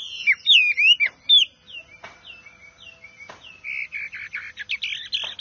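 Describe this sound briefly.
Chinese hwamei (Garrulax canorus) singing.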